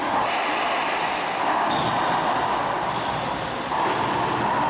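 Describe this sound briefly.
Racquetball rally: the ball being struck by racquets and smacking off the court's walls and wooden floor again and again, sharp cracks that ring in the enclosed court.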